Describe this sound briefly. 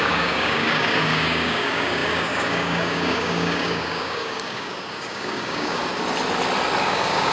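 Distant diesel freight locomotive approaching, a steady low engine drone under a broad rumble.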